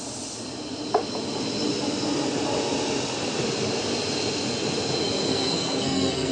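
A Stadler FLIRT electric multiple unit passing close by at speed. Its wheels rumble on the rails, with a sharp knock about a second in, and a steady high whine runs above the rumble.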